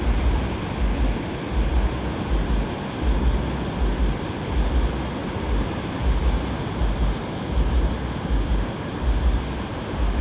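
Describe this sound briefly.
Surf breaking and washing on a sandy beach, a steady wash of noise.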